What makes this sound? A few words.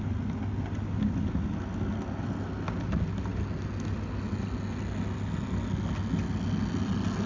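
model train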